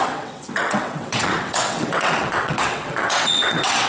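Table tennis rally: the ball clicks sharply off the bats and the table top, two to three clicks a second, with a brief high squeak about three-quarters of the way through.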